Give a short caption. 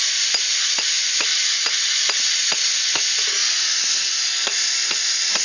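Handheld angle grinder with an abrasive disc grinding a steel blade: a steady, loud grinding hiss over the motor's whine, which dips and recovers in pitch as the disc is pressed into the metal, with scattered small clicks.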